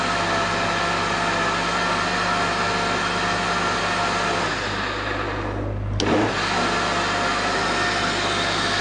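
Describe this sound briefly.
High-speed countertop blender running flat out, blending a smoothie of fruit, leaves, water and ice cubes. Its motor sound is steady.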